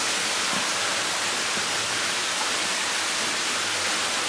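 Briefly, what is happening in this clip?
Steady rushing hiss of water running through a limestone cave, even and unbroken.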